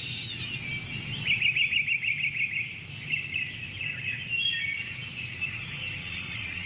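Several birds singing and chirping together, with a fast trill about a second in. A steady low hum runs underneath.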